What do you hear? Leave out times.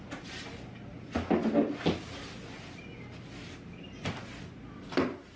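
Sweeping with a broom.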